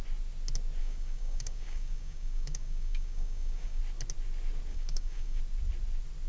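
Computer clicks while working through on-screen menus: about five sharp clicks, roughly one a second, most heard as a quick double tick of press and release. Under them runs a low steady hum.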